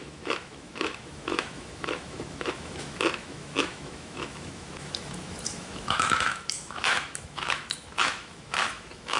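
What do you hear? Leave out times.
Dry chalk bars being bitten and chewed.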